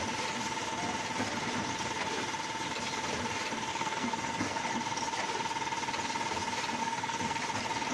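HB-520PBF automatic double-loop wire binding machine running, which punches the paper, forms the wire and binds in one machine: a steady, fast mechanical clatter with a steady whine over it.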